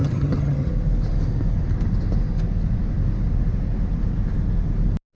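Car driving, heard from inside the cabin: a steady low rumble of engine and road noise, cut off abruptly near the end.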